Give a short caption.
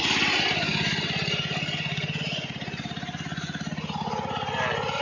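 Gasoline engine of an ASIA walk-behind hand tractor running steadily, with an even, rapid beat of firing pulses.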